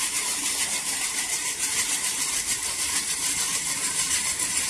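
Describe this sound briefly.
Hand-cranked forge blower turning steadily, a continuous whir with a fast, even rattle from its gearing, blowing air into the charcoal fire that heats the joint of a bandsaw blade being joined.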